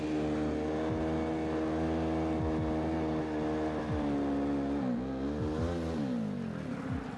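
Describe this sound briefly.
Polaris Sportsman 570 ATV's single-cylinder engine running under steady throttle while plowing.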